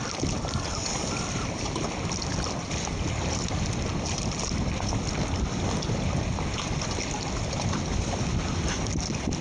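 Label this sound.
wind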